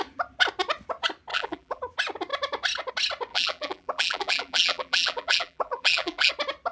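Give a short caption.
Chukar partridge calling: a long, unbroken series of rapid, harsh clucking notes.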